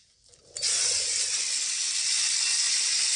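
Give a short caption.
Garden hose pistol-grip spray nozzle blasting water onto a plastic condenser fan shroud, a steady hiss.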